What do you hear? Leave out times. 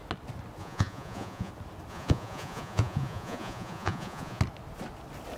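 Soccer ball being juggled and kicked.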